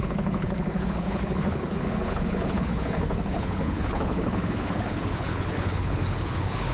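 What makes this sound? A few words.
helicopter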